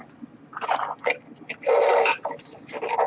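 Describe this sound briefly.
Small plastic figure parts clicking, rubbing and scraping in the hands as a blade accessory is worked onto a peg that won't seat.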